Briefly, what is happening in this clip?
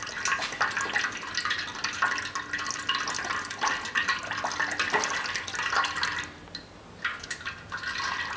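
Used engine oil pouring and dripping from the oil filter mount of a Toyota Yaris 1.3 engine into a basin as the filter is unscrewed by hand.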